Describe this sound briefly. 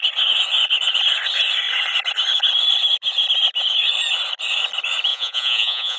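A brood of kingfisher nestlings begging for food together: an unbroken, high-pitched chorus of fast, buzzy calls.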